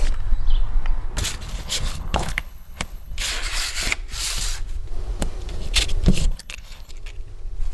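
Paper and a cardboard folder being handled close up: short rustles and scattered taps and clicks.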